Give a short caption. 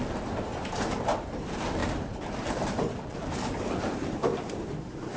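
Wooden gearing inside a working Dutch windmill turning: a steady low rumble with irregular wooden knocks and creaks.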